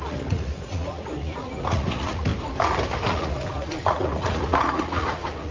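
Bowling alley: a steady low rumble of balls rolling on the lanes. From about one and a half seconds in, bowling pins clatter sharply several times as balls hit the racks.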